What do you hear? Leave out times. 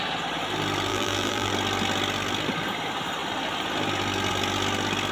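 Massey Ferguson 240 tractor's three-cylinder diesel engine running hard under heavy load as it struggles to pull a loaded sugarcane trolley out of a dip.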